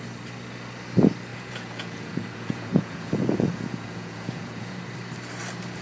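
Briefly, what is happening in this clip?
Hyundai R220LC-9A long-reach excavator's diesel engine running steadily while the boom swings a loaded bucket.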